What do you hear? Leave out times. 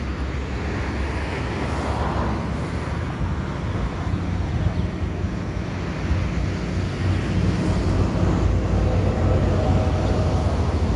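Airbus A321 jet engines on final approach.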